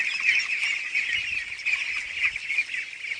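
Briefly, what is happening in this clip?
A large flock of young egg-laying ducks calling all at once: a dense, continuous, high-pitched chorus of overlapping calls.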